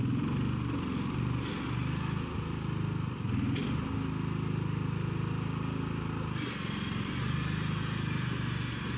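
Bolens G14 lawn tractor's 14-horsepower Tecumseh engine running steadily as the tractor drives across the lawn. From about six seconds in until near the end, a brighter, hissier layer rides on top of the engine.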